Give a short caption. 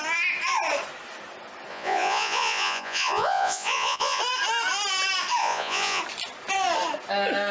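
Baby laughing hard in repeated bouts of high-pitched belly laughs with short pauses between them.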